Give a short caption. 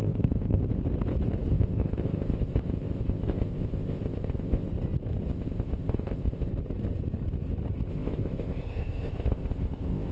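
Riding a touring motorcycle at steady cruising speed: a constant low rumble of wind on the microphone mixed with road and engine noise, with no change in speed.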